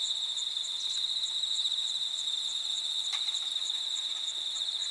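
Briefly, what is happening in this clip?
Autumn insects singing in grass: one steady, high-pitched trill that runs unbroken.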